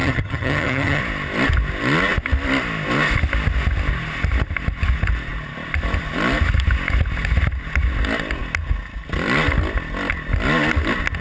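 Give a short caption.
Dirt bike engine revving hard and shifting through the revs as it is ridden over rough sand, with rattling and knocks from the bike.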